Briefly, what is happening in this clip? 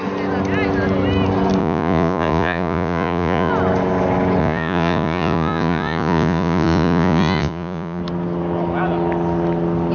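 A steady engine-like drone holding one pitch throughout, with voices and shouts over it.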